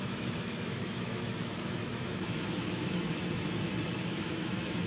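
Steady whirring rumble with a low hum from the kitchen range hood fan running over a gas stove while a pan of chili simmers and is stirred. The noise stops abruptly just after the end.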